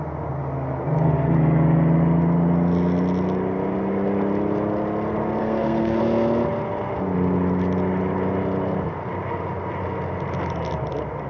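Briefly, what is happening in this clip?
Alpine A310's V6 engine heard from inside the car, driven hard around a circuit. Its pitch climbs and breaks at several gear changes.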